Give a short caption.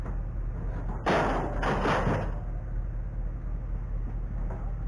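Scrap metal being thrown from a pickup bed onto a scrap pile.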